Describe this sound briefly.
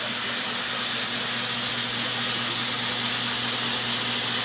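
AT500H box-to-box seed treater and its auger running.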